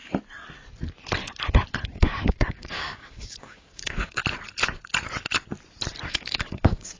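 Close-up ASMR mouth sounds into an ear-shaped microphone: a rapid, uneven run of clicks and crackles, mixed with fingers cupping and rubbing the mic ear.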